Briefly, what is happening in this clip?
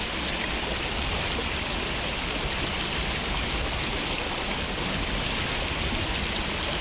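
Stream flowing steadily: an even, unbroken rush of water.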